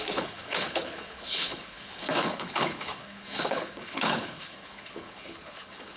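Irregular plastic knocks, clicks and scrapes as a BMW E90 headlight assembly is worked and pulled loose from the car's front end, with a few sharper knocks around the middle.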